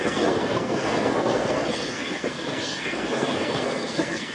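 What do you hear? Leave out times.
Steam train running: a continuous noisy rush that swells and fades, with a few brief knocks.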